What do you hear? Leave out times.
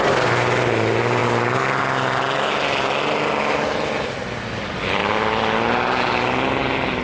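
Dodge Ram 3500 pickup's engine revving hard in repeated surges as it climbs through deep snow on 54-inch tyres.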